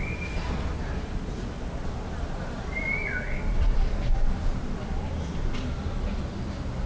back street. impatient cat waiting to be let inside. a whistling man working nearby. sounds of tourist activity coming from the "main" street.